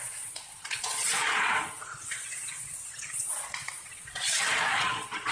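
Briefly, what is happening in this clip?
Peanuts frying in hot oil in a wok, sizzling as they are scooped out with a wire-mesh strainer and a perforated metal skimmer.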